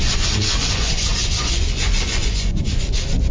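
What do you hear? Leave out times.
Small detailing brush scrubbing cleaner into the textured, perforated side step of a Nissan Navara: a steady, fast, scratchy rubbing made of many short strokes.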